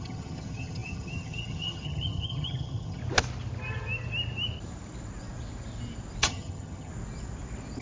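Two crisp clicks of golf irons striking the ball, about three seconds apart, the first about three seconds in. Between them a bird calls in a quick run of short rising chirps.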